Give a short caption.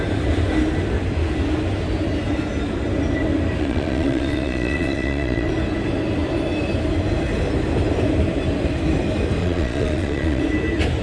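Autorack freight cars of a CSX train rolling steadily past, their steel wheels rumbling on the rails, with faint high wheel squeals that come and go and an occasional single clank.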